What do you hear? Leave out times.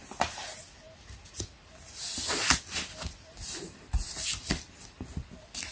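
Stiff, glued pages of a thick handmade collage art journal being turned and handled, giving quiet, irregular paper rustles and flaps.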